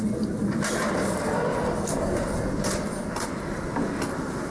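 Steady low room rumble with about five short, sharp clicks and knocks over a few seconds, the loudest about a second in.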